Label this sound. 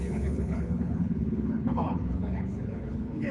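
machinery hum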